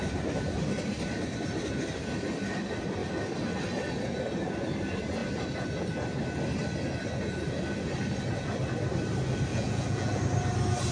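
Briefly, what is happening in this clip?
Freight cars rolling past on steel rails: a steady noise of wheels on track with a faint, steady high-pitched squeal.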